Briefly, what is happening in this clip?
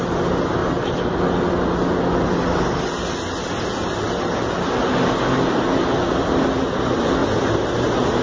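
São Paulo Metro electric trains running through stations: a steady rumble of train noise.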